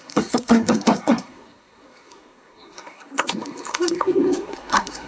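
A spoon scraping and crunching inside a fresh jalapeño pepper as its seed core is twisted out: two bursts of short crisp crunches with a pause between them.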